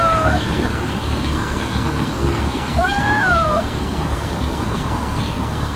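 A cat meowing twice: one short meow at the start that dips and then rises, and a second, slightly longer one about three seconds in that rises and then falls.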